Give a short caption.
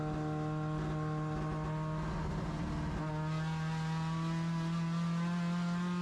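Carbureted four-cylinder engine of a Chevrolet Caravan race car, heard onboard and held at high revs.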